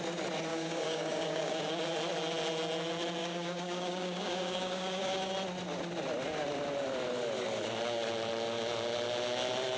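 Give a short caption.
Racing kart engine heard from onboard at racing speed.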